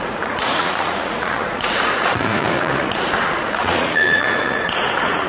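Table tennis rally: the celluloid ball knocking off bats and table at about one hit every half second, echoing in a large hall.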